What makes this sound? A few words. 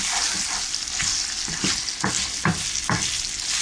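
frying rice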